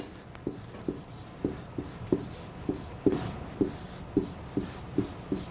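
Pen stylus writing on the glass of a large interactive touchscreen display: a run of short taps and scratches, about two or three a second, as each stroke of the handwriting lands on the screen.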